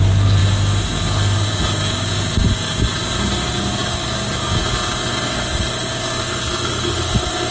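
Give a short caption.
Industrial sewing machine's motor humming steadily while the machine is idle.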